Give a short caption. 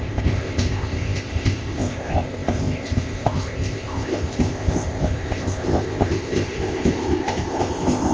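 Trenord double-deck regional train rolling through the station, a steady low rumble with wheels clicking irregularly over rail joints and points.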